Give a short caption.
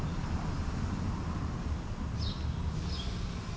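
City street traffic.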